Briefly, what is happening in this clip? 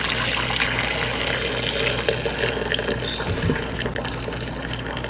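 Boiled vegetable dye water poured from a metal pot through a mesh strainer into a glass jug, a steady trickling pour. It comes in separate pours.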